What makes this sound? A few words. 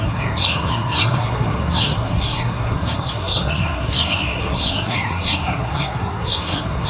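bird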